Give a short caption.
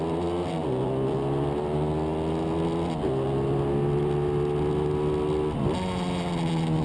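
Single-cylinder four-stroke pit bike engine at racing speed, heard from onboard. The revs climb and drop again and again as the rider changes gear, brakes for corners and accelerates out.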